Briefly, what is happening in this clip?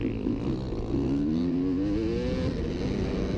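2002 Honda CR250R's two-stroke single-cylinder engine being ridden hard on a motocross track, its pitch rising and falling over and over as the throttle is worked through the jumps.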